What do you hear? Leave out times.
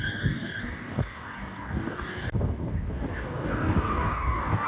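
Car tires squealing almost without break as cars do burnouts and donuts, the squeal wavering in pitch, with engines running underneath.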